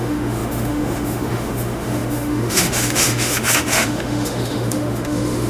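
Chef's knife cutting through a lemon on a cutting board: a cluster of short, crisp slicing sounds about two and a half seconds in, over a steady low hum.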